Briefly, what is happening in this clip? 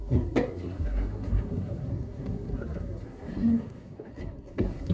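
Clicks and knocks inside the cabin of a 1997 KONE passenger lift over a low rumble.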